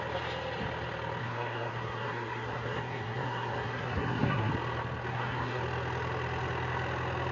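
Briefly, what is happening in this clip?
A toy RC JCB backhoe loader's engine-idling sound plays steadily and grows slowly louder.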